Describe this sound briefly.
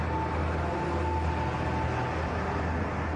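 Kanto Railway KiHa 2000-series diesel railcar idling at the platform with a steady low engine hum.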